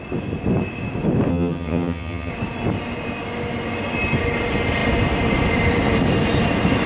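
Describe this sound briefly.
Norfolk Southern empty double-stack freight train rolling over a steel girder bridge: a steady rumble and clatter of wheels on rail with faint high squealing tones from the wheels.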